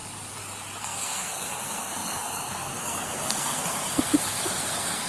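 Small sea waves breaking and washing up a sandy beach, a steady hiss of surf. A short knock sounds about four seconds in.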